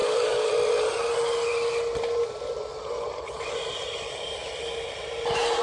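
Small electric motor of a Huina RC model dump truck whining steadily as it works the tipping bed. It drops in level after about two and a half seconds and comes back louder near the end.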